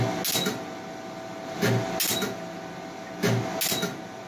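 Laser hair removal handpiece firing pulses on the chin: three shots, each a brief double click, about every second and a half to two seconds.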